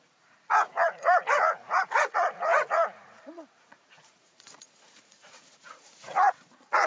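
A dog barking in quick, high-pitched runs of about four barks a second: a run of about ten barks, a pause, then another run near the end.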